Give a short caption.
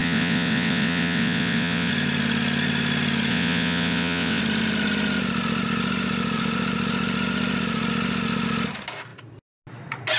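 Triumph Tiger 900's three-cylinder engine running through a Scorpion Serket slip-on exhaust with its baffle fitted.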